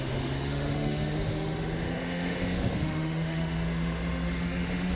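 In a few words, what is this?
moped engine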